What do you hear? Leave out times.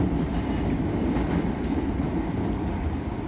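Osaka Metro Sakaisuji Line subway train running through a tunnel, heard from inside the front car. The running rumble grows louder as the train gathers speed.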